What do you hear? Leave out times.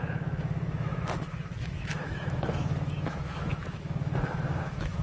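Pickup truck's engine running at a low, steady crawl in four-wheel-drive low as it creeps over granite slab, with scattered sharp clicks and knocks.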